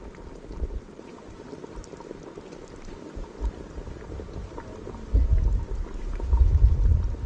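Pot of soup bubbling on the boil, with small pops. A loud low rumble comes in about two-thirds of the way through.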